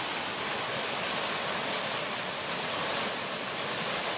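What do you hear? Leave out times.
A small rain-swollen brook rushing in white-water rapids over and around rocks: a loud, steady rushing of water with gentle swells.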